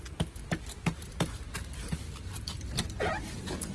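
Footsteps and shoe scuffs on a doormat, a quick run of sharp taps about three a second at first, then keys jangling and clicking at a front door lock, over a steady low rumble.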